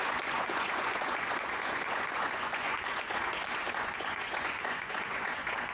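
Audience applauding: a room full of people clapping steadily for an award recipient, the claps thinning slightly near the end.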